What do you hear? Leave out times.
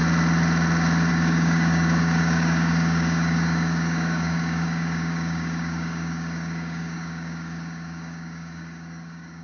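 Freshly rebuilt VW 2.0 TDI common-rail diesel engine running just after start-up.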